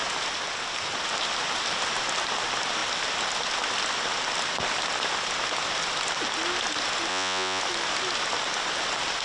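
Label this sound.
ambient noise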